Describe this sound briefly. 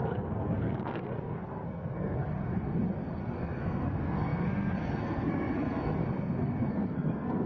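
F-16 fighter jet's single Pratt & Whitney F100 turbofan running loud and continuous in a display pass, with sweeping shifts in tone as the jet moves across the sky.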